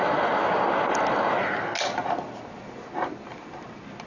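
Heat gun blowing hot air steadily onto heat-shrink tubing. About halfway through there is a sharp click and a few smaller clicks, and the airflow dies away.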